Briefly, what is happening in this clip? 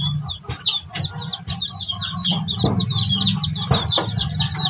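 Day-old native chicks peeping high and without pause, while the mother hen clucks low.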